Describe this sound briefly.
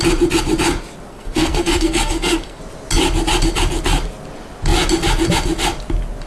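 Lemon being zested on a metal rasp grater.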